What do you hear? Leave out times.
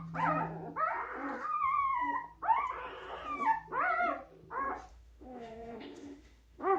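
Newborn German Shepherd puppies squealing and whimpering nonstop as they jostle to nurse, many short high cries that rise and fall and overlap one another.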